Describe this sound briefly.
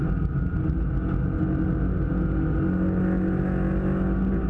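Race car engine heard from inside the cockpit, running hard on track, its pitch climbing and dropping repeatedly with throttle and gear changes.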